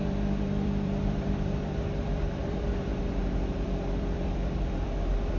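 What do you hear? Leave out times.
Alexander Dennis Enviro200 bus heard from inside the rear saloon while under way: the diesel engine drones, its pitch rising and dropping several times as it pulls away and changes speed, over a steady whine from the engine cooling fan.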